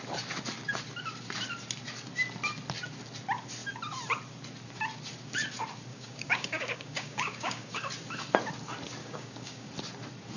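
Young puppies squealing and yipping in many short, high-pitched calls as they romp and wrestle together.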